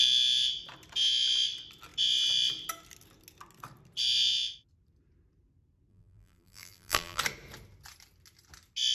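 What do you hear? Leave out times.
Fire alarm horns sounding in a temporal-3 pattern.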